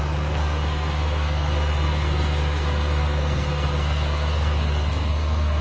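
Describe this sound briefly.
Kubota DC-60 combine harvester's diesel engine running steadily while the crawler machine drives.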